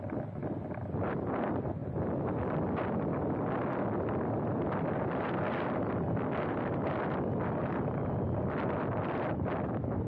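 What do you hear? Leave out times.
Wind rushing over the microphone of a camera mounted on a moving car.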